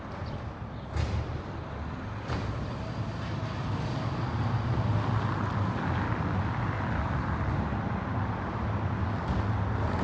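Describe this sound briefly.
Steady street traffic noise from cars on the road beside the pavement, swelling and fading slowly, with a few sharp clicks or knocks.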